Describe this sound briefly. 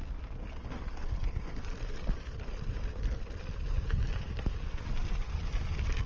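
Wind buffeting the microphone over the crunch and rumble of a bicycle's knobbly tyres rolling along a gravel towpath.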